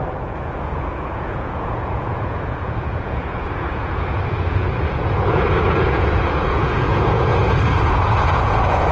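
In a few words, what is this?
jet airliner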